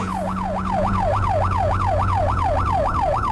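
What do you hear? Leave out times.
A siren in rapid yelp mode.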